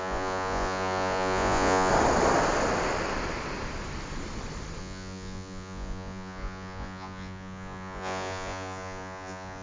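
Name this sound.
ocean waves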